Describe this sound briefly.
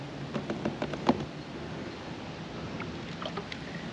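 Light, irregular clicks and taps from fishing tackle and a plastic kayak while a fish is reeled in on a spinning rod, over a faint steady hum.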